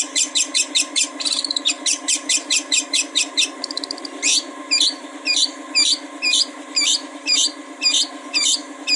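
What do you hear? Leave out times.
Long-tailed shrike (cendet) singing.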